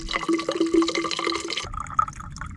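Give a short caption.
Water trickling and gurgling through a screw-on backpacking water filter, a rapid patter of small drips with a wavering pitched gurgle.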